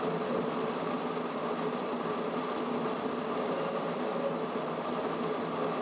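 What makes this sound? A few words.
road noise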